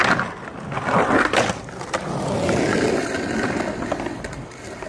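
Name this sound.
skateboard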